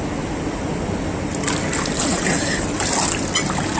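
Swimming pool water splashing and sloshing as a swimmer surfaces at the pool ladder. The splashing starts about halfway through, over a steady background hiss.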